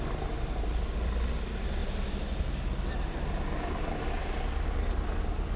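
Helicopter overhead: a steady, loud low rotor and engine drone. It cuts off abruptly just before the end.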